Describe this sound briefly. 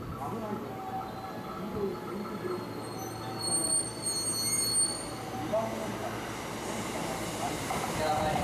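A JR West commuter electric train approaching and running in alongside the platform, its rumble growing louder as it comes close.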